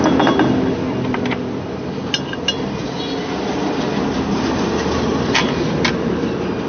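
Steady low background noise with a few sharp light clicks, two a little before halfway and two more near the end, as a finned aluminium heatsink is handled on a table.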